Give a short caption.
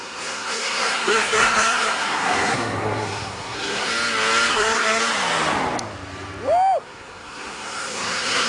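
Arctic Cat snowmobile engines running hard as the machines pass one after another, their pitch rising and falling as the riders work the throttle.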